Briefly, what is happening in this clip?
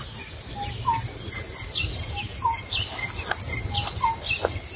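Birds calling.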